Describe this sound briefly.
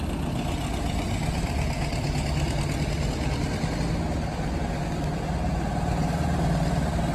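Tractor engines running as tractors drive past one after another on cobblestones, the sound swelling as each one comes close.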